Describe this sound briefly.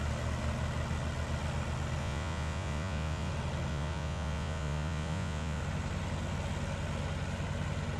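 Diesel tractor engines running under load as a Swaraj 735 FE tows two chained Mahindra tractors and a trolley through sand.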